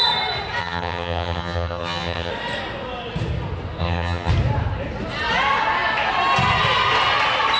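A volleyball being struck during a rally, sharp hits echoing in a gym, the loudest about four and a half seconds in. Crowd voices swell after it.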